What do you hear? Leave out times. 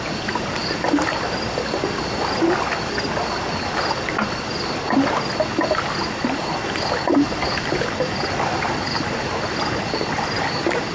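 Small lake waves lapping and slapping irregularly at the water's edge, in soft uneven splashes.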